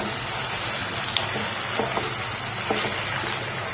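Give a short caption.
Parwal and potato bhujiya sizzling in a nonstick kadhai while a spatula stirs in freshly added sliced onions.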